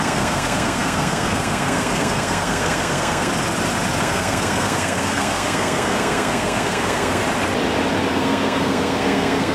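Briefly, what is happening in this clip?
New Holland CR8.80 combine harvester running steadily while harvesting grain, a dense, unbroken machine noise, with a tractor working alongside.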